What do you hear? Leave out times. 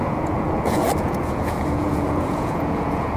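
Steady low outdoor rumble, with a few light clicks and taps.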